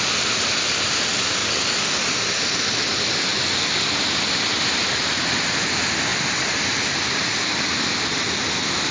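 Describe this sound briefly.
Loud, steady rush of a rocky mountain river's water tumbling over stones, with no let-up.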